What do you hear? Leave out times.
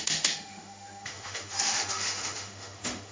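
A metal spoon clinking and scraping against a bowl as paneer is stirred into thick tandoori sauce.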